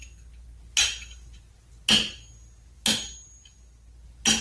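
Hammer tapping a pin punch four times, about once a second, to drive the pad retaining pin out of a 2014 Corvette Z51's brake caliper. Each strike is a sharp metallic tap with a brief ring.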